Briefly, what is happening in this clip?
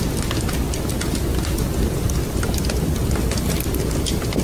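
Wood fire in a fireplace crackling: irregular sharp pops and snaps over a steady low rumble.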